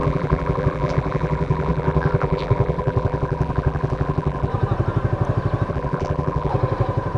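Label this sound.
motorcycle engine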